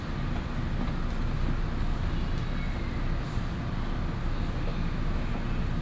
Tamsui Station, New Taipei City - In MRT station platform
In MRT station platform, In MRT compartment